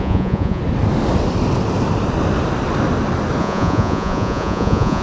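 Atlantic surf breaking on a sandy beach: a steady wash of waves.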